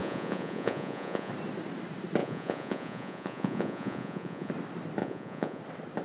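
Distant fireworks and firecrackers going off, irregular sharp cracks and pops over a rolling rumble that slowly fades.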